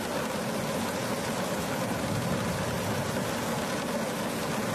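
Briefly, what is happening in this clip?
Strong storm wind blowing in a windy rainstorm, heard as a loud, steady, even rush.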